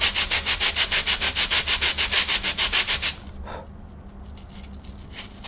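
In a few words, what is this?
sandpaper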